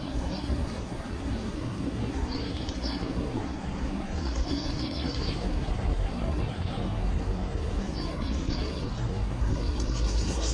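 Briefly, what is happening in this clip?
City park ambience: a steady low rumble like distant traffic, with small birds chirping on and off over it.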